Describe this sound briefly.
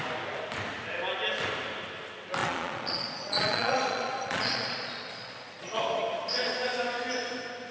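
Basketball bouncing on a hardwood gym floor during play, with voices calling out over it. It echoes in a large hall.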